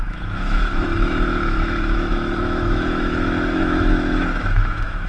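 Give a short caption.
A 160 cc pit bike's single-cylinder four-stroke engine being ridden hard.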